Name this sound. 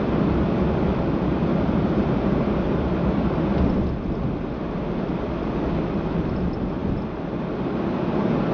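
car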